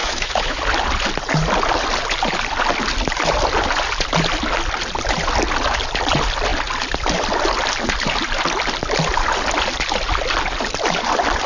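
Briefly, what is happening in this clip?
Steady rushing and gurgling of river water.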